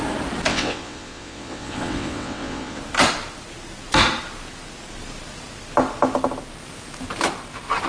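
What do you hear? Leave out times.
White painted wooden kitchen cabinet doors being handled: a string of separate knocks and clicks.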